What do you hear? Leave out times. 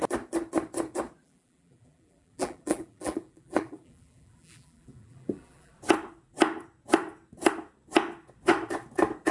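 Kitchen knife slicing leeks and shallots on a wooden cutting board.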